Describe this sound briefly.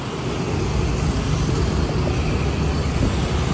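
Traffic and road noise from riding along a city street at night.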